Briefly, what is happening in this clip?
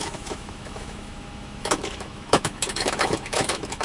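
Rummaging through makeup products: plastic cases and containers clicking and clattering against each other. A few separate clicks come first.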